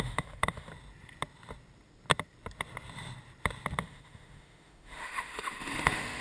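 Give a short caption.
Motorcycle engine.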